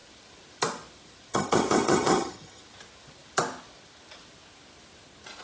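A metal utensil knocking against a stainless steel frying pan of vegetables: a single clink, then a quick run of about six sharp knocks, then another clink, with a few faint clicks after.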